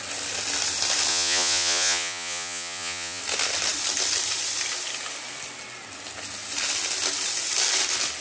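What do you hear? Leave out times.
Shark upright vacuum running on a thick shag rug, its motor whirring while small bits of debris crunch and rattle up through the floor head and into the canister.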